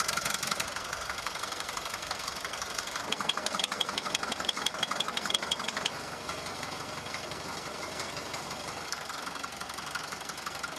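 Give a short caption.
Csepel D-352 fire engine's diesel engine running at idle with a knocking clatter.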